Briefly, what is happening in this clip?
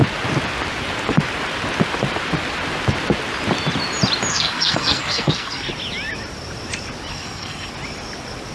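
Several wild songbirds singing short phrases over one another.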